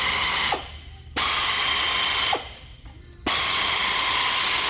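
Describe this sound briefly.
Air-powered metal shears cutting sheet metal.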